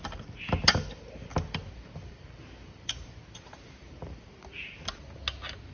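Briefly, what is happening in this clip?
Small screws, a plastic mounting plate and a bracket being handled and fitted onto a telescope tube by hand: irregular clicks and taps.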